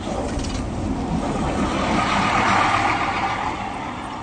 Sound effects > Vehicles
final bus 13
bus, finland